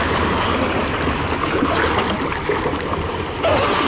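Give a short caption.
Sea waves washing against the shore, with wind buffeting the microphone.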